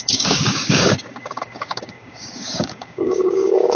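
Cardboard box being handled and opened by hand: scraping and rustling of cardboard, loudest in the first second, followed by fainter sliding and a short hiss.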